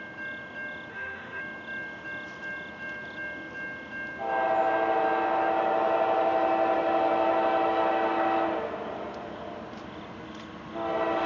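Railroad grade-crossing bell ringing steadily as a train approaches. About four and a half seconds in, the locomotive's air horn sounds a long chord-like blast for about four seconds, then a second long blast begins shortly after it stops, the loudest sound here, as the train nears the crossing.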